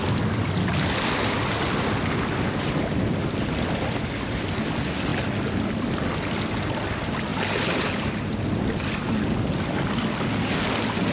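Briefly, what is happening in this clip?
Small waves washing and splashing against the jetty's rocks, with wind buffeting the microphone.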